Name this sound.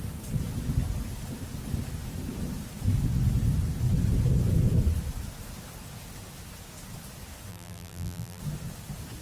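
thunder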